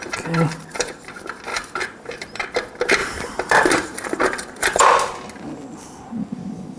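Socket ratchet clicking rapidly as it backs out a rusted muffler bolt on a lawn mower engine, then two sharp metallic knocks as the steel muffler comes off and is set down, the second the loudest.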